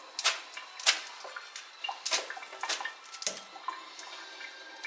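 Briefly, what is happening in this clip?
Water running and splashing into a stainless steel sink as cooked soba noodles are drained and rinsed in a metal mesh colander, with several sharp metallic clinks of the colander and pot against the sink.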